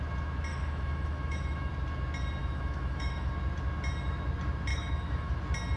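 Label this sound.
freight train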